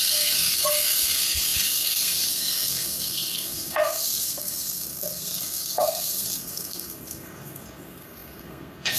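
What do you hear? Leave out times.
Hot coconut-oil tempering of mustard seeds, fenugreek, dried red chillies and curry leaves sizzling as it is poured into the mango and buttermilk curry: a loud hiss that slowly dies down.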